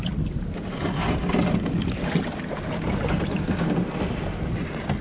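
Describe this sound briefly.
Water sloshing and lapping around a small boat being pushed through shallow bay water, with a low wind rumble on the microphone.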